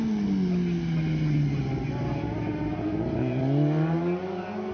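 Classic racing superbike slowing for a tight hairpin, its engine note falling steadily as it brakes. It then rises again from about three seconds in as the bike accelerates out of the corner.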